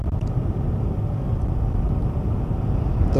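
Yamaha sport motorcycle cruising steadily at about 30 km/h: an even low rumble of engine, tyre and wind noise.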